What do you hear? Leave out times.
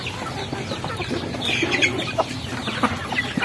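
Mixed flock of hens and roosters clucking while feeding, many short clucks and calls overlapping without a break.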